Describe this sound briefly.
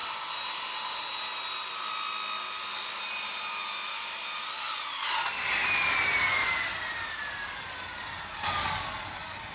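Handheld circular saw: a few handling clicks.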